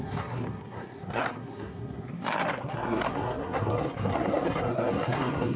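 Wind buffeting the microphone on a moving motorcycle, over the rumble of the bike and the road. The wind rushes louder in gusts several times and is strongest near the end.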